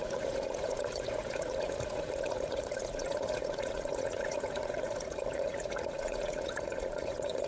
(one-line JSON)
{"title": "Trehörningsjö, Bäck - Bubbling brook", "date": "2010-07-18 18:16:00", "description": "A small bubbling brook beside the small road bridge.The recording was taking place during the soundwalk on the World Listening Day, 18th july 2010 - Ljudvandring i Trehörningsjö.", "latitude": "63.69", "longitude": "18.86", "altitude": "160", "timezone": "Europe/Stockholm"}